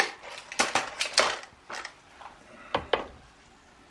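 Break-barrel air rifle (Gamo Swarm Fusion 10X Gen 2) being handled and cocked between shots: a quick run of sharp metallic clicks and clacks, with a last pair about three seconds in.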